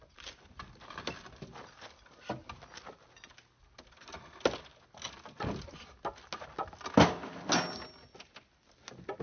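Nailed plywood decking being pried up with a bar: irregular knocks and clatters of wood and metal, loudest around the middle, with a short high squeak just after seven and a half seconds in.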